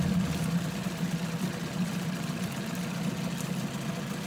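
1982 Johnson 15 hp two-cylinder two-stroke outboard idling steadily on its break-in run after a full powerhead rebuild, burning a rich 16:1 fuel-oil mix.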